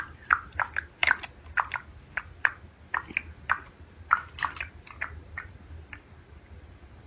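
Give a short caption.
Large plastic Mega Bloks building blocks clicking and clattering as they are handled and pressed onto a stacked tower, in runs of quick light clicks with short pauses between.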